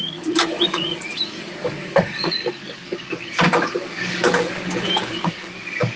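Footsteps, knocks and clunks on the bare steel floor of an empty Transit van's cargo area as a wheeled seat is picked up and handled, with the loudest clunks about halfway through. Small birds chirp now and then.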